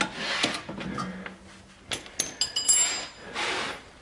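Steel hand tools clinking and clattering as they are handled and set down, with a few short bright metallic rings about two to three seconds in.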